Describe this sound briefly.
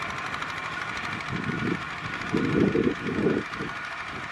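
Kubota RT single-cylinder diesel engine of a two-wheel walking tractor running under load while plowing, with irregular low thumps throughout.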